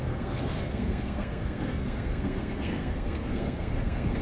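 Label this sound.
freight train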